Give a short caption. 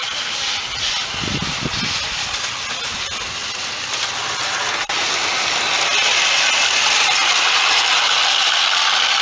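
Model locomotive running along garden railway track, its wheels running on the rails.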